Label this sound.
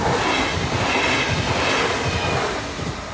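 train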